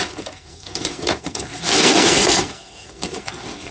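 Plastic bag rustling as it is handled and hung from a beam, with a sharp click about a second in and a few light knocks near the end.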